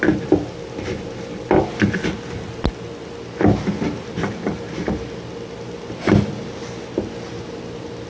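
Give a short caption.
Hands patting and handling a soft flatbread on a wooden cutting board: irregular soft taps and knocks.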